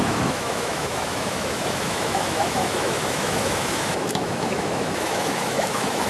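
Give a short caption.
River water rushing over rocky rapids: a steady wash of noise that changes abruptly several times.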